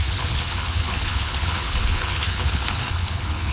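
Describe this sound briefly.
Hot oil sizzling steadily around stuffed flour pastries (irachi pathiri) deep-frying on medium flame, with fine crackles throughout.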